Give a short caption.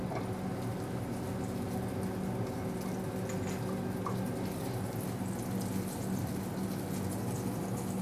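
Eggnog-soaked challah French toast frying in butter in a nonstick pan: a steady, gentle sizzle with fine crackles, over a steady low hum.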